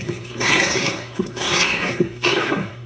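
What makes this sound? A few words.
dog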